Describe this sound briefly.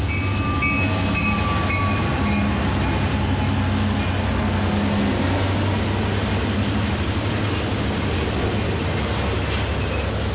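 A CSX diesel freight locomotive passes close by with its engine running, and loaded flatcars follow, rolling past with a steady wheel-on-rail rumble.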